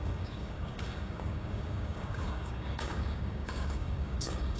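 Pickleball rally: sharp pops of the plastic ball struck by paddles, the loudest about three seconds in and another a second and a half later, with a few fainter taps, over a low steady rumble.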